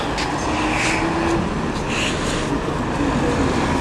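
Steady rumble of KSRTC diesel buses moving about a bus stand, with one bus drawing close by the end.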